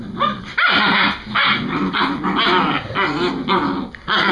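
Eight-week-old puppies play-fighting, growling and giving short barks and yips in quick succession, roughly two a second, with one higher rising cry about a second in.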